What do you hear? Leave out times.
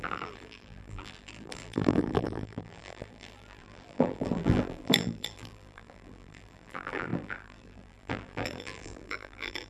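Irregular clinks and clatter of dishes and cutlery, including a metal spoon knocking against a ceramic cereal bowl.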